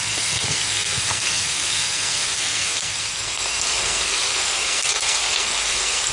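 Chopped garlic sizzling in olive oil in a frying pan: a steady hiss with a few sharp clicks scattered through it.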